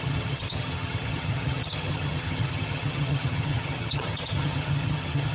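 A handful of faint computer mouse clicks, scattered and a second or two apart, over near silence with a low steady hum.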